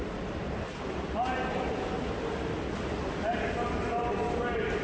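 Raised voices calling out twice, one short call about a second in and longer drawn-out calls near the middle to end, over a steady noise of the pool hall.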